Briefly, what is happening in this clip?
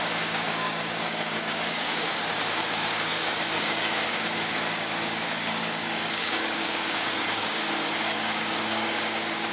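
Plasser 09-32 CSM track tamping machine running.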